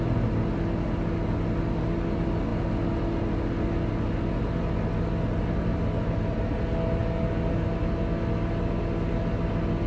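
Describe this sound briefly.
Scania R truck's diesel engine running steadily, a continuous hum with several steady tones, driving the hydraulics of the truck-mounted loading crane as the crane boom is moved.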